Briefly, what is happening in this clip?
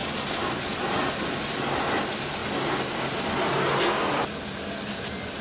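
Handheld butane blowtorch searing marinated pork bulgogi on a wire grill rack: a loud, steady rushing hiss of torch flame with flare-ups of fire.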